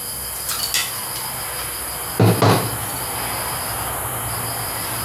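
Kitchen clatter off camera: a couple of light clicks, then two sharp knocks about a quarter second apart, a little after halfway through.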